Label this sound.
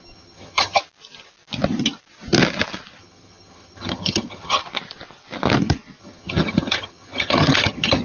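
keyboard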